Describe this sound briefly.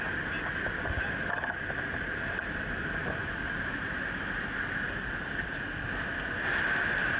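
Jump plane's engine and propeller running at a steady drone, with wind rushing in through the open door.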